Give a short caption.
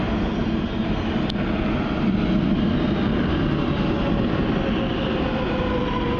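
New York City subway train approaching through the tunnel, unseen.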